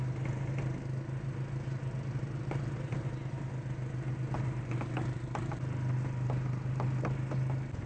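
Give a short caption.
ATV engine running steadily as the quad is ridden along a rough dirt trail.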